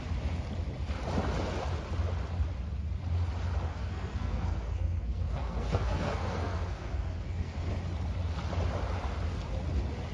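Small waves washing onto the shore in repeated swells every second or two, over a low steady rumble.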